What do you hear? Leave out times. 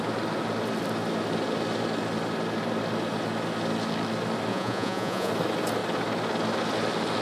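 Steady noise of a news helicopter's engine and rotor heard from on board: a constant low hum with a few fixed tones under an even hiss.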